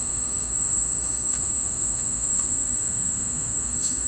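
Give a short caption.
Insect chorus: one steady, high-pitched drone that holds without a break.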